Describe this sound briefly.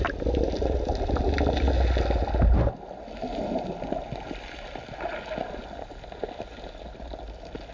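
Sea water heard through a camera taken under the surface.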